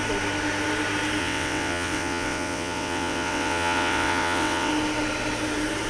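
Boeing 747-400F's four jet engines running at low taxi thrust as it rolls slowly onto the runway: a steady whine of several held tones over a rushing hiss.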